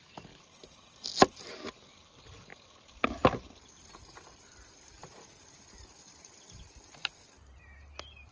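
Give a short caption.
Garlic cloves being peeled by hand over a wooden cutting board.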